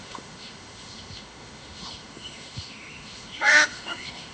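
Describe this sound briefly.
Pekin and Mallard ducks bathing in a stock tank of water, with steady light splashing and dribbling.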